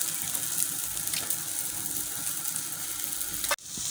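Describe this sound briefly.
Egg omelette frying in hot olive oil in a nonstick pan.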